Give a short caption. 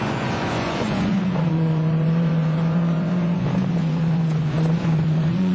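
Fiat Punto Mk1's 1.2 16v four-cylinder petrol engine running hard under load, heard from inside the cabin with road and wind noise. Its pitch climbs slowly, wavers a few times.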